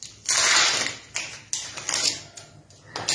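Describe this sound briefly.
Thin plastic wrapper crinkling and tearing as a sterile cytobrush is unpacked by hand, in short rustles with small clicks between.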